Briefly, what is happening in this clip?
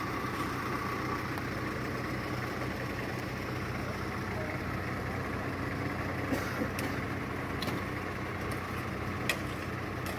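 Light dump truck's diesel engine idling steadily, with scattered sharp clicks and knocks of a metal bar working the stones and gravel around the front wheel.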